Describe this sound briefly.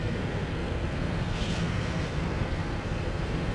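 BNSF intermodal train's double-stacked container cars rolling past, a steady rumble of steel wheels on rail with a few sharp clicks.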